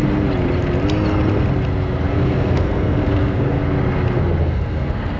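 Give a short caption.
Can-Am Maverick X3 side-by-side engine running steadily while driving off-road, its pitch rising and falling briefly again and again with the throttle.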